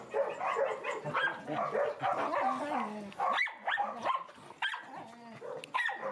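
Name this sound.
dog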